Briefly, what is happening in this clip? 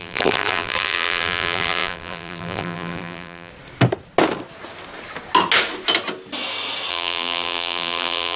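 Household handling sounds.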